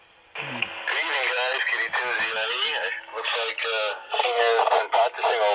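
An amateur radio operator's voice heard over an FM repeater through a handheld transceiver's speaker. It starts about half a second in and talks steadily, with narrow, band-limited radio audio.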